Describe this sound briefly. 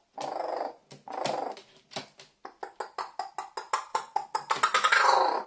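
Carrion crow hammering its beak on a sheet-metal tabletop and tearing at a piece of cardboard.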